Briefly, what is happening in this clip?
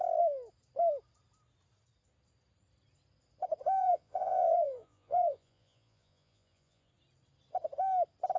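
Spotted dove cooing.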